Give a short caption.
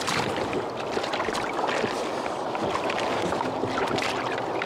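Wind buffeting the microphone and water sloshing against a sailing kayak's hull, with scattered knocks.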